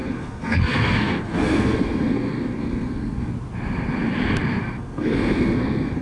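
Wind rushing over the microphone with the low rumble of a Kymco Xciting 500 maxiscooter's engine and tyres while riding. The high hiss of the wind drops away briefly a few times.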